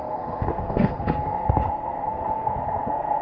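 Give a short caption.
Märklin model PA-1 locomotive and freight wagons running on the layout track.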